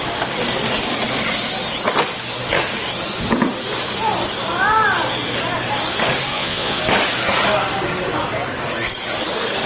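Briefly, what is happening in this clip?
R/C monster truck running on a concrete floor, its high motor and gear whine coming and going with the throttle, with occasional knocks from the truck. Crowd chatter runs underneath.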